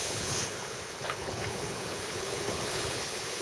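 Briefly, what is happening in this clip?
Wind buffeting the microphone over the steady rush of sea along the hull of an ocean-racing sailboat under way.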